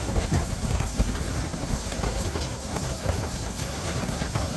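Wind buffeting the microphone on a motorboat under way, over a steady rush of motor and water.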